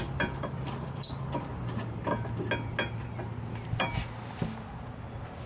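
Scattered light metallic clinks and taps from steel bracket bolts being threaded by hand into a rear brake caliper bracket. A few sharper clinks stand out about half a second, a second and a half, and three and a half seconds in.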